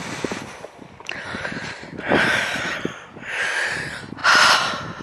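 The walker's breathing close to the microphone: a run of audible breaths in and out, about one every second, with the loudest near the end.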